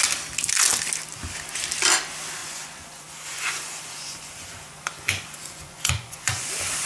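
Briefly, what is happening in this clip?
Hands handling things at the bench.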